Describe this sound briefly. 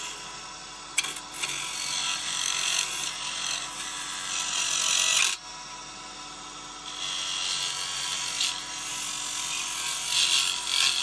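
Small benchtop wood lathe running with a steady motor hum while a hand-held turning tool cuts the spinning workpiece.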